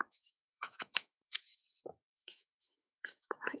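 Paper being handled and creased while folding origami: a scatter of short, dry crackles and clicks, more frequent near the end.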